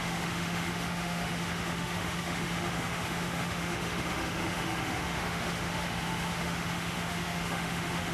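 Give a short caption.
Ködel & Böhm threshing machine running steadily at work, with a tractor engine running alongside it: a constant low hum at one unchanging pitch over a busy mechanical rattle.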